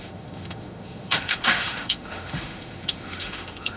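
Close-up eating and drinking sounds: a quick cluster of sharp clicks and crackles about one and a half seconds in, a few smaller clicks after it, then a soft sip of a sugary fountain drink through a straw near the end.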